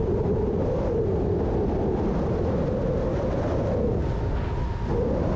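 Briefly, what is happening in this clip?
Wind buffeting the microphone of a body-mounted camera during a descent under an open parachute: a steady loud rumble with several brief surges of higher hiss.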